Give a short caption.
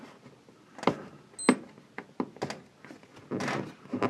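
Heat-softened vinyl registration decal being peeled by hand off a snowmobile's body panel: a series of short, irregular rasping pulls and rubs as the fingers lift and strip the sticker away from its warm adhesive.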